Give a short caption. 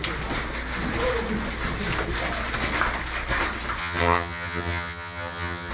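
Shuffling footsteps and clothing rustle of a small group walking bent over through a low coal-mine tunnel, with scattered irregular clicks, faint murmured voices and a steady low hum.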